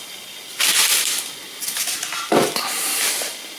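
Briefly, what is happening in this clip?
Handling noise from a homemade timber-block jack stand with a steel top plate.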